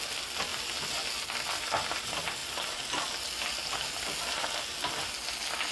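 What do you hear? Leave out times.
Rui fish roe with sliced onions and green chillies sizzling in oil in a nonstick frying pan.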